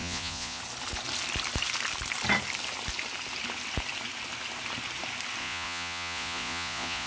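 Hot oil sizzling and crackling steadily as potato pieces deep-fry in a pan, with a few soft knocks in the first half.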